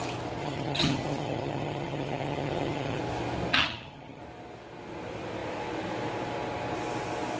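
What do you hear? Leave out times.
Vortens Murano toilet flushing: water rushes into the bowl and drains away, with several short knocks, over a steady low hum.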